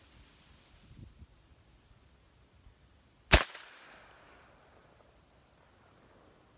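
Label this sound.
air rifle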